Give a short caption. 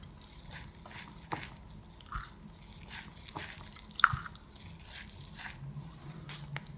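Cake-assembly handling sounds: scattered light taps and clicks.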